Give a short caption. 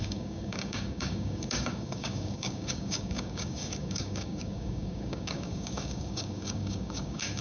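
Small screwdriver and loose metal parts clicking and tapping against a laptop motherboard as the heatsink screws are undone and the heatsink is lifted off.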